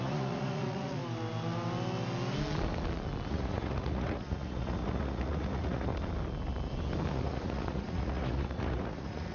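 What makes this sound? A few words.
drone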